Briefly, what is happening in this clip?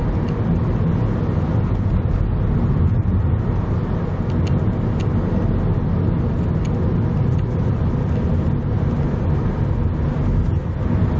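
Steady engine and tyre drone heard from inside a moving car's cabin, a low, even rumble with a faint hum on top.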